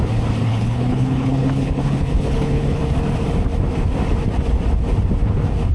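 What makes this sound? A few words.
outboard motor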